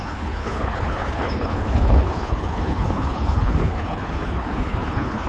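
Outdoor ambience: a steady low rumble that swells briefly about two seconds in, with a short, high bird chirp repeating every second or so.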